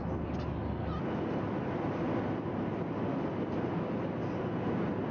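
Steady rumble and hiss of a jet airliner's engine and airflow noise, heard inside the passenger cabin.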